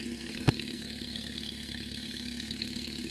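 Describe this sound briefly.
1974 Honda CB750 air-cooled inline-four idling steadily.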